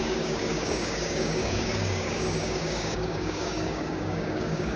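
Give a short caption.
Hot-water carpet extraction: the cleaning wand spraying and sucking water back out of the carpet, with the extractor's vacuum running as a steady rushing drone and a steady hum under it.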